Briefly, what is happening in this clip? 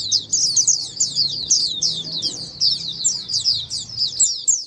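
A caged flock of white-eyes (pleci) chirping and twittering together in a dense, continuous chorus of rapid high notes.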